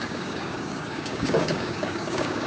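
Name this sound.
vehicle engine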